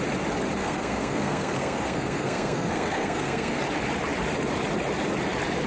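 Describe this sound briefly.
Shallow creek water rushing over a low rock ledge into a riffle: a steady, even rush with no breaks.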